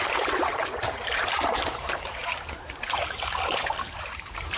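Bare feet wading through shallow muddy pond water, with a splash and slosh at each step about once a second.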